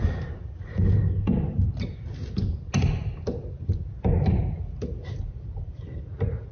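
Light, scattered knocks and taps from a metal hand plastisol injector pressed into a soft-plastic bait mold while melted plastic is shot into the cavities.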